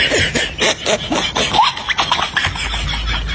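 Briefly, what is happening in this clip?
Several people laughing and snickering in quick, choppy bursts, with a few rising giggles.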